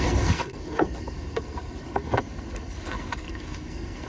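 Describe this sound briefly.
Steady low rumble of vehicles idling.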